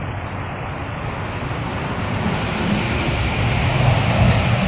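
A low rumbling noise that builds through the second half and is loudest near the end.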